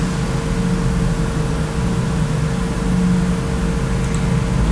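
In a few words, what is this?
hum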